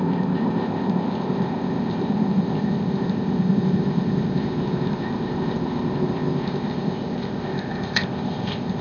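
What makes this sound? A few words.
engine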